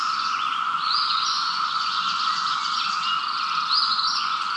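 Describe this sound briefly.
Chorus of singing insects, which the uploader calls cicadas: many short, repeated chirping pulses over a steady, even hum.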